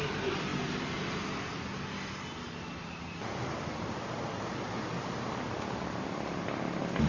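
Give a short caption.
Outdoor ambience in two parts. First a quiet, even background with a steady high thin tone and a single click.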